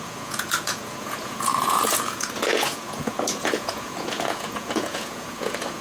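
Hard caramelized sugar shell on candied strawberries crunching as they are bitten and chewed: a few sharp crunches, the loudest about two and a half seconds in, then lighter crackles.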